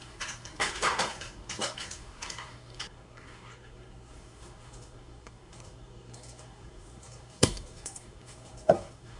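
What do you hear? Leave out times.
Metal military canteen cup and its lid handled after cooking rice, with a spoon working in the rice: a handful of separate light clinks and knocks with quiet gaps between them.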